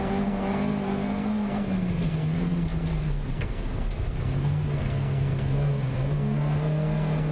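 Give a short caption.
Folkrace car's engine heard from inside the stripped cabin, running hard through a heat: the revs climb and drop again and again as the driver shifts and lifts off the throttle.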